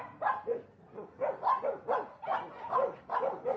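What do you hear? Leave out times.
A dog barking and yipping rapidly, over and over.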